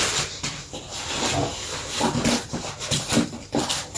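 Rustling, soft taps and scrapes of a package and its contents being handled, in short irregular bursts.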